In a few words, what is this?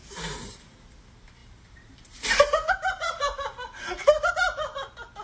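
laughter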